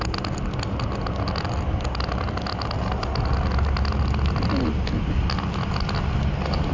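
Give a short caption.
A white cane's ball tip rolling and tapping over rough asphalt as someone walks: a run of quick, irregular clicks and scrapes over a low, steady rumble.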